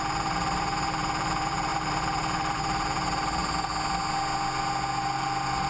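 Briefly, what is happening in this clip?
Electric RC helicopter, an Align T-Rex 550E, heard from its own onboard camera in flight. Its motor and gear train give a steady high whine over a low rotor hum, and the pitch stays nearly constant throughout.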